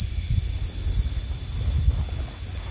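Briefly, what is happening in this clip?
Insects droning with one steady, high-pitched whine over a low rumble, broken by a few sharp clicks.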